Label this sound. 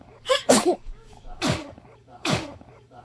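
baby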